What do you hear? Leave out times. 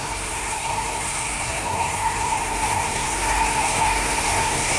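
1967 Belarus tractor's diesel engine running steadily under load while pulling an 18-disc harrow through the soil.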